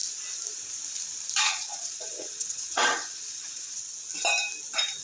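Shallots, garlic and chillies sizzling steadily in hot coconut oil in an iron kadai, with a steel spoon stirring and scraping the pan a few times.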